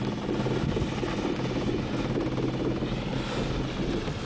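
Mitsubishi L200 pickup's engine running steadily while it tows a snowboarder on a rope, a low hum under the noise of tyres on a snowy road.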